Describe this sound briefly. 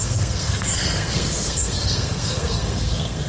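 Many small birds chirping in quick, high, continuous chatter over a steady low hum.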